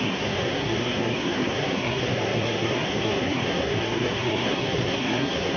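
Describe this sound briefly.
Clayton & Lambert Model 238 gasoline blowtorch burning with a steady, even rush of flame that holds the same level throughout. The burner is still warming up, and the flame burns yellow rather than blue.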